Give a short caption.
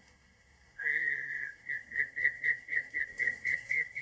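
A person whistling a call.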